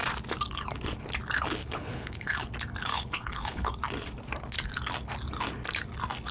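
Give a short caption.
Close-up eating sounds of someone biting into and chewing crispy fried chicken wings topped with cheese sauce: a dense, irregular run of crunches from the fried breading.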